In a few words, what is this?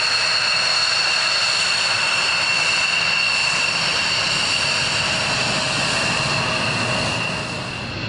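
jet engine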